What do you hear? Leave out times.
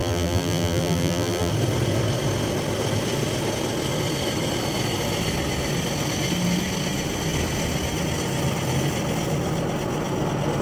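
Metal lathe running steadily with a motorcycle wheel spinning in it.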